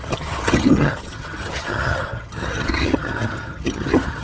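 A magnet-fishing rope hauled in hand over hand while the magnet and its catch, a rusty iron stove grate, knock and scrape against the concrete canal edge. There are sharp knocks about a second in and again near the end, with scraping and rustling between them.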